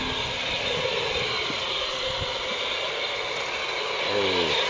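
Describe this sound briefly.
Two battery-powered garden-railway diesel locomotives running steadily along the track, pushing a snow plough through snow: a steady mechanical whir from their motors and gears.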